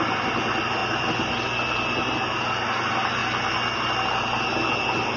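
Corded electric hand mixer running steadily in a stainless steel stockpot, beating very ripe mashed bananas down to a smooth pulp.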